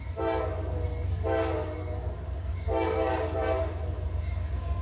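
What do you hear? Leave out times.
Norfolk Southern diesel freight locomotive sounding its air horn in a horn show.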